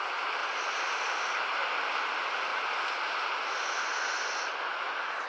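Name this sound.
ambience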